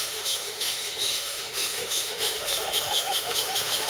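Electric motor and gears of a scale RC crawler whirring as a 6x6 model truck crawls slowly down a rutted dirt trail. Over it runs a steady high buzz that pulses about four times a second.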